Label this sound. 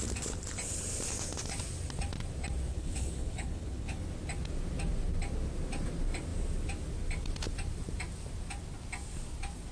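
clock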